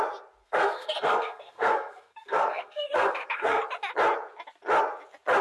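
A dog barking repeatedly: about ten barks at a steady pace, roughly one every half second or so.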